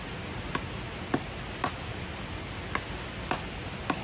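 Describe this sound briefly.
Kitchen knife chopping on a plastic cutting board.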